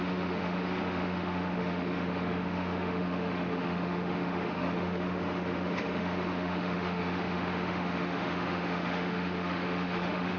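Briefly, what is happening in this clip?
Riding lawn mower's engine running steadily at a constant speed, a continuous low hum with no change in pitch or level.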